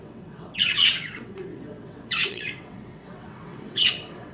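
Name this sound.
budgie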